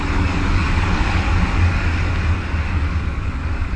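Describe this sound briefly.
Rushing wind on the camera microphone of a moving motorbike, with a low rumble and the engine running underneath.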